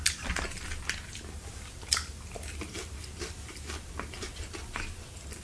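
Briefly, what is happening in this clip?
Close-miked chewing of creamy chicken fettuccine Alfredo: wet chewing with many short, sharp mouth clicks, over a steady low hum.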